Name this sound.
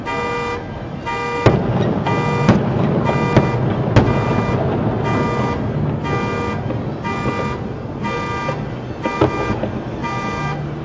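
car alarm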